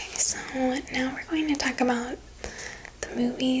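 Speech only: a woman speaking in a soft, low voice.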